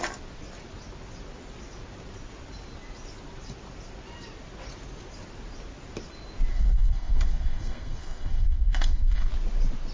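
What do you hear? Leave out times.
Short high chirps, like small birds calling, repeat on and off throughout.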